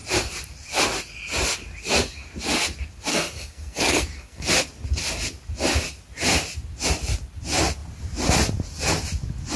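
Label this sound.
cradle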